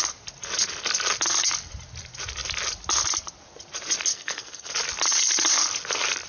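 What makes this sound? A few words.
coins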